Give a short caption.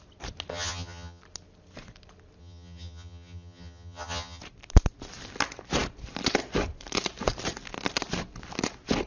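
Slime being poked, stretched and squeezed by hand: sticky crackling and small popping clicks as it pulls apart and air pockets burst.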